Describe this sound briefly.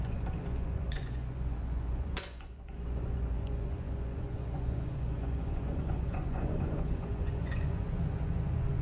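Bursts of sharp metallic clicks and taps from tools and parts being worked on an automatic transmission's front pump on a steel bench.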